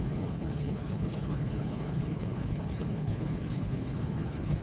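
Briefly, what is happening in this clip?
Car driving along a road, heard from inside the cabin: a steady low drone of engine and road noise.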